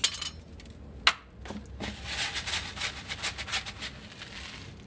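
Salt shaken from a cardboard box onto raw beef in a metal tray: a rapid hiss of falling grains for about two seconds, starting about two seconds in. A couple of sharp knocks come before it, the loudest about a second in.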